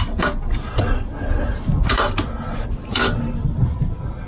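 A handful of sharp clicks and light taps from hands working a Vespa PX engine's piston with a cloth, spread out with pauses between them.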